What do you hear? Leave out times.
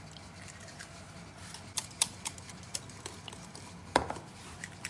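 Eggs being beaten in a bowl: scattered clinks of kitchen utensils.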